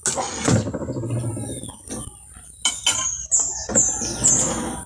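Eating by hand from a plate: a sharp clink near the start, then clicks and rustling as food is picked up. Three short falling bird chirps come in the second half.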